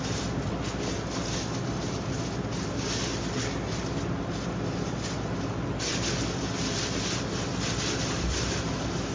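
Thin plastic grocery bag crinkling and rustling as it is pushed down between a helmet's liner and shell with a stiff plastic burnisher, in scattered soft scrapes and rustles with a louder crackle about five and a half seconds in.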